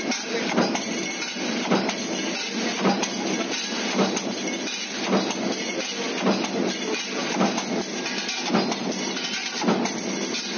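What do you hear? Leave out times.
Power press running a progressive stamping die on sheet-metal modular boxes.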